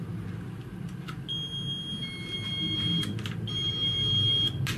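Kannad 406 AP emergency locator transmitter's buzzer sounding when the unit is switched on: a steady high-pitched beep of about two seconds, a short gap, then a second beep of about a second. A sharp click follows near the end.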